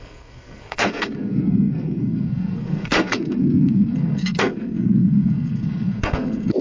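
Shotguns firing at teal: four loud blasts about one and a half to two seconds apart, over a steady low rushing noise.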